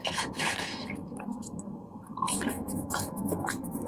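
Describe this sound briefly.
Close-miked chewing of food, with irregular wet mouth clicks and smacks scattered through it.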